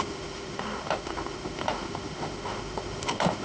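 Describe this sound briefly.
Irregular metallic clicks and taps of hand tools and bolts being handled while the motorcycle's rear suspension linkage is bolted up.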